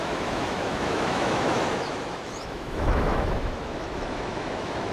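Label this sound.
surf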